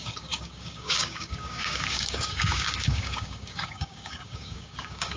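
Close rustling and scuffing in dry grass and soil, with scattered small clicks that get busiest in the middle and one sharp knock about two and a half seconds in.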